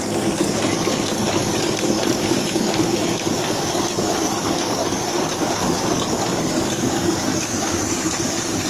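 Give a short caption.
Small sheet-fed offset printing press running: a steady mechanical whir and hiss with a constant low hum from its drive.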